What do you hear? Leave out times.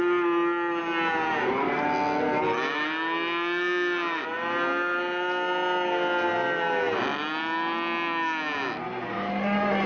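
Calves mooing one call after another, several at once with their calls overlapping at different pitches.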